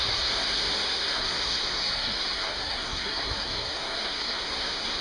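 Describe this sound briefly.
A small river running over rock ledges in little cascades: a steady rush of water.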